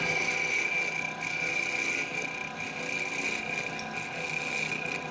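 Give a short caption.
STYLECNC STL3080 mini CNC wood lathe turning a wooden spindle: a steady motor whine with the cutter rasping against the spinning wood. The whine changes pitch a few times as the cutting passes change.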